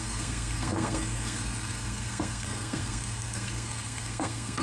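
Paneer pakoras sizzling steadily in shallow oil in a frying pan, with a few short knocks of a spatula against the pan as they are lifted out.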